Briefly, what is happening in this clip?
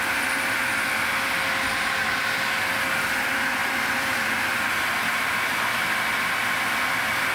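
New electric motor on a bulk tank washer pump running steadily with a constant hum and a faint high whine.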